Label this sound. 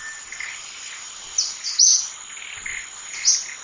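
bird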